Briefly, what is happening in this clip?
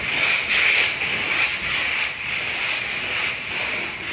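A paintbrush stroked back and forth over moulding strips laid on the floor.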